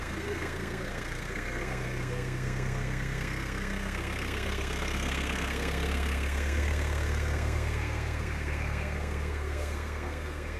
Tours, France - Touristic atmosphere in the Colbert street
Touristic atmosphere in the Colbert street, an alive and noisy street where visitors are walking along the bars and the restaurants. Sound of the small touristic train and drunk bums.